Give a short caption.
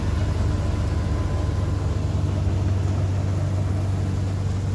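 Punni self-propelled combine harvester working through a soybean crop.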